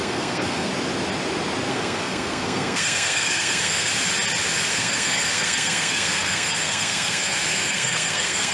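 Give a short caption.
A-10 Thunderbolt II jet engines running on the ground with a steady rushing noise.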